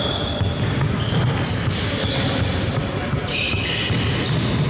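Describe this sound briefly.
Basketball game on an indoor court: the ball being dribbled and many short, high-pitched sneaker squeaks on the floor, over a steady din of the gym.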